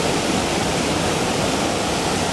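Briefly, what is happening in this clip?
Small waterfalls spilling over rock ledges into a creek pool: a steady, loud rush of falling water.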